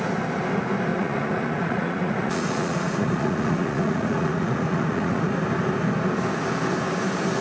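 A loud, steady rumbling noise with a hiss on top. The hiss grows brighter about two seconds in and dulls again near the end.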